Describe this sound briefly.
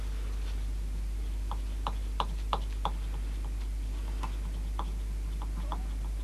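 Light, irregular clicks and ticks of a cotton bud scrubbing and knocking against a cassette deck's small plastic motor pulley and mechanism, cleaning off sticky residue left by a perished rubber belt.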